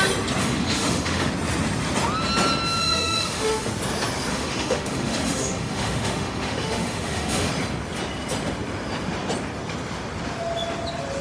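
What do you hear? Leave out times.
New York City subway trains rolling through an elevated terminal, with a steady rumble and clatter of wheels on the rails.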